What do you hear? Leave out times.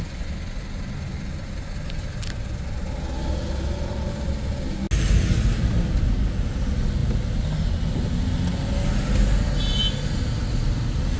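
Car engine and road noise heard from inside the cabin in city traffic.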